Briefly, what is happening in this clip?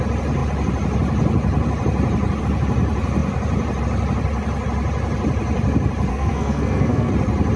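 A boat engine running steadily, heard from on board as a continuous low drone with a faint steady hum above it.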